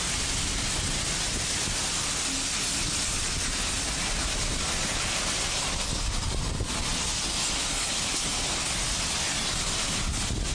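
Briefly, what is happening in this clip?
Steady steam hiss from a steam locomotive, heard from a train carriage window.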